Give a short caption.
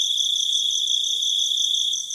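A steady, high-pitched chorus of night insects, crickets, trilling without a break.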